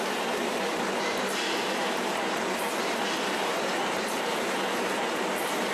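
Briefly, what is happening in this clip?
CDH-210F-2 handkerchief tissue paper machine line running: a loud, steady mechanical clatter, with sharp clicks at irregular intervals.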